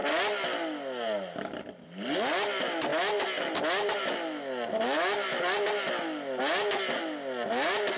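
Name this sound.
car exhaust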